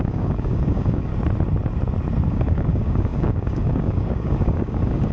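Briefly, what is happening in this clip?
Wind blowing across the microphone of a camera carried on a road bicycle at time-trial speed, a steady, loud low rumble.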